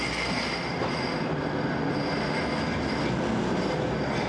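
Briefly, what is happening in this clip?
A Bombardier M5000 Metrolink tram running past close by, with steady rail running noise and high-pitched wheel squeal on the rails.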